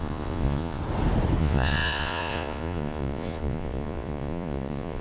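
Steady rush of shallow creek water with wind rumbling on the microphone, and a short high squeak about one and a half seconds in.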